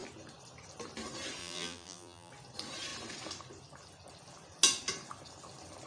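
Metal ladle stirring simmering chana dal in a pot, the liquid sloshing with light scrapes and small clicks. There is one sharp metal clack about four and a half seconds in, then a smaller one.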